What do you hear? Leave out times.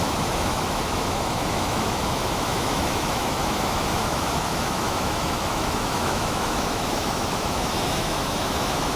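Water discharging through a dam's open gates into the tailwater below: a loud, steady rush of white water.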